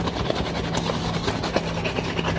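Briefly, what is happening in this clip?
Two shoe brushes rubbed briskly back and forth over polished leather shoes, a continuous fast scratchy brushing of many short strokes, buffing the shoes to a shine.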